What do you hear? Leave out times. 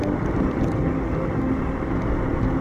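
Axial Ryft RC rock bouncer running across sand, its electric motor and drivetrain making a steady running sound.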